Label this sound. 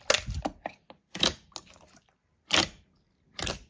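slime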